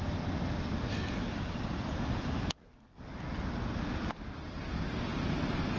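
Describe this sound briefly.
Steady low rumble of city traffic noise.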